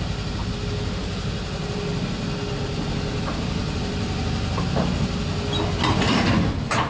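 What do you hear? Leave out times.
Staley electric traction freight elevator car running, heard from inside the car as a steady hum with a faint steady tone.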